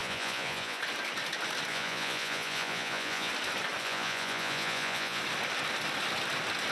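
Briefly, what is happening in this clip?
Heavy rain mixed with small hailstones falling steadily on concrete, bricks and open ground: a dense, even hiss that holds level throughout.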